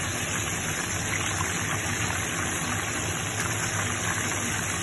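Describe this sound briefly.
Breaded pork cutlets deep-frying in hot oil in a wok, a steady sizzle and crackle over a steady low hum.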